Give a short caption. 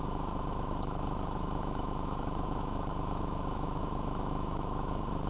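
Steady, unchanging machine drone with a steady whine on top, from the running sewer-inspection CCTV equipment.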